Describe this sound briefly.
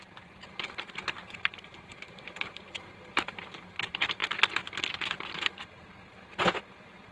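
Metal tongs clicking and scraping against a ceramic plate while tossing spaghetti in a creamy sauce.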